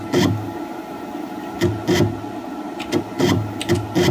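X2 mini mill's X-axis stepper motor turning the leadscrew in short jog moves: a series of brief buzzes with clicks, mostly in quick pairs, as the table is jogged back and forth to check the backlash compensation against a dial indicator.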